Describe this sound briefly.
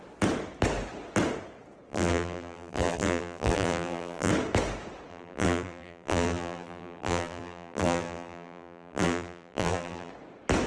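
Lesli Crowd Control compound firework battery firing shot after shot in a fairly quick sequence.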